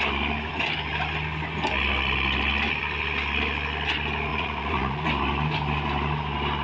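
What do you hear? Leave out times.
Komatsu PC200 crawler excavator's diesel engine running steadily under load as the machine digs and swings. Frequent short clanks and knocks sound over it.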